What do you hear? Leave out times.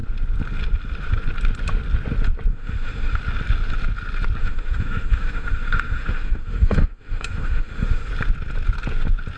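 Mountain bike riding fast over rough singletrack: steady wind rush and tyre rumble with constant small rattles from the bike, heard through a chest-mounted camera.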